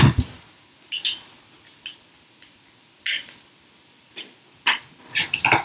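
Scattered light clicks and taps of plastic and metal as an upside-down RC short course truck chassis is handled on a wooden board and a hex driver is fitted to the motor screws underneath.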